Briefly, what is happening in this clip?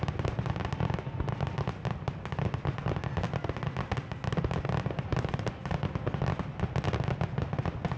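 Aerial fireworks shells bursting in rapid, near-continuous succession, a dense barrage of bangs and crackles over a low rumble.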